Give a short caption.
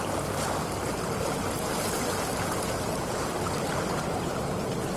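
Seaside ambience: water washing against shoreline rocks with wind, over a faint, steady low hum of distant ship engines.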